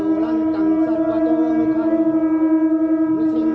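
Conch shell (shankha) blown in one long, steady note, sounded to accompany the lamp-waving of a Hindu temple aarti.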